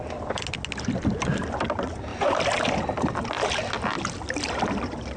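Water splashing and slapping at the side of a small fishing boat as a hooked red snapper is brought up to the hull and grabbed with plastic fish grips, with scattered small knocks and clicks of the gear against the boat.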